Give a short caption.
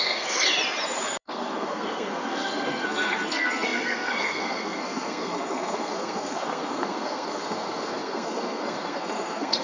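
Outdoor pond ambience.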